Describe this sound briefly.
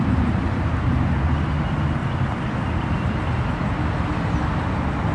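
Steady outdoor background noise, mostly a low rumble, with a few faint, short high chirps.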